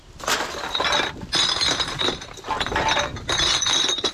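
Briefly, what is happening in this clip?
Empty glass bottles clinking and clattering against one another as gloved hands dig through a bin packed with them: a dense, uneven run of quick glassy knocks.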